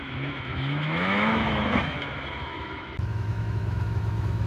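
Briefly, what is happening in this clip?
Snowmobile engines idling and revving across several short clips, the pitch swooping up and down with each throttle blip and the sound changing abruptly at each cut.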